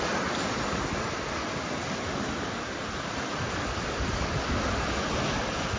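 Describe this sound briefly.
Sea waves washing onto the shore.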